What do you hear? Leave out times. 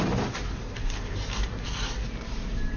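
Foil trading-card packs, plastic wrap and a cardboard hobby box being handled: scattered rustling, crinkling and tearing sounds as packs are pulled out.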